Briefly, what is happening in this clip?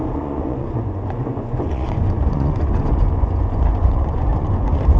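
Renault Kangoo's 64 PS diesel engine running under way, heard inside the cabin with road and tyre noise.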